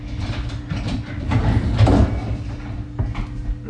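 Plastic spatula stirring meatballs in sauce in a stone-coated frying pan, scraping and knocking against the pan, with a louder knock about two seconds in.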